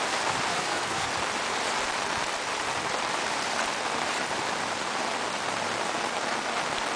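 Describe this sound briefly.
Heavy rain pouring steadily onto a flooded street, an even hiss.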